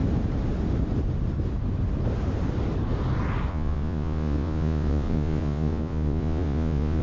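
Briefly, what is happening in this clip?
Steady wind and road noise from a car driving at road speed, a low rumble with wind buffeting the microphone. A few brief swells as oncoming cars pass.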